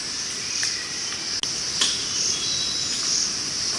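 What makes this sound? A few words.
insects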